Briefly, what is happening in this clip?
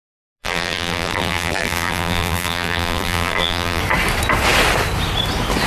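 After a moment of silence, outdoor background with scattered light clicks and taps as small items are handled on a camp table and a wooden cutting board.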